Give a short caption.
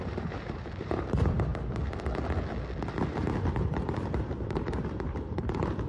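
Fireworks going off in quick succession: a dense, continuous crackle of bursting shells and reports with low booms underneath.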